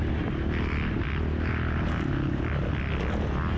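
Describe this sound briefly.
Dirt bike engine running steadily while riding, a continuous engine drone with rushing noise over it.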